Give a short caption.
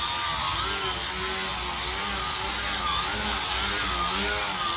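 Small electric motor and propeller of a foam 3D RC airplane buzzing as it hovers nose-up, its pitch wavering up and down as the throttle is worked to hold the hover, with a thin steady high whine above.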